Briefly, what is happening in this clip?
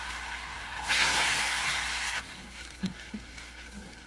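Beaten egg sizzling in hot oil in a frying pan, with a few light taps of chopsticks against the pan.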